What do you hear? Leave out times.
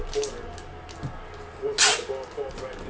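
Clear plastic team bag holding a stack of trading cards being handled and sealed: light plastic rustling.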